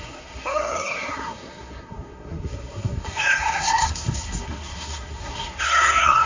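Stray cats meowing: three separate drawn-out meows, about two to three seconds apart.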